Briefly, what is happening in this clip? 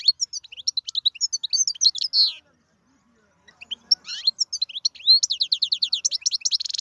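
Wild-caught European goldfinch singing.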